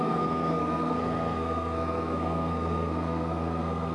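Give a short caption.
Cabin drone of a Saab 340B's twin General Electric CT7 turboprops in flight.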